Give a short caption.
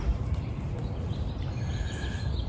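Repeated long breaths blown into a smouldering tinder bundle to coax a flint-and-steel ember into flame. Birds chirp in the background.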